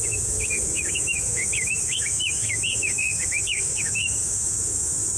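Outdoor ambience: insects drone steadily and high-pitched while a bird chirps a quick run of short notes for about four seconds. All of it cuts off abruptly near the end.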